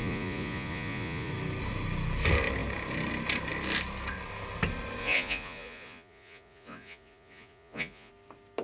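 A few sharp clicks and knocks of small metal parts being handled, over a steady low background hum, the loudest knock about five seconds in. The sound then drops to near silence, with only a few faint ticks, for the last few seconds.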